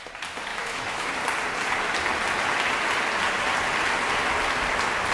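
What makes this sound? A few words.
applause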